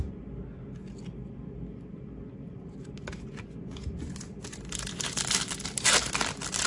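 Foil wrapper of a trading-card pack being torn open and crinkled, a few light clicks at first and then a loud run of tearing and crackling from about four and a half seconds in, loudest near the end.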